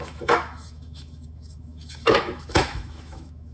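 Tarot cards being handled and laid down on a wooden tabletop: a few sharp taps and slaps of card against wood, two of them close together in the middle.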